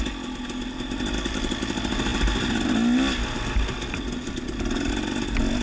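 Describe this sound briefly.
Dirt bike engine heard from the rider's helmet, revving up and dropping back again and again as the bike rides a rough singletrack trail.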